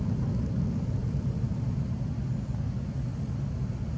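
Boeing C-17 Globemaster III on final approach, its four Pratt & Whitney F117 turbofans at approach power making a steady low rumble.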